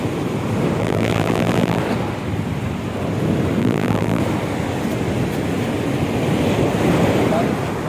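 Waves washing onto the shore, with wind buffeting the microphone: a steady rushing that swells twice, about a second in and again later on.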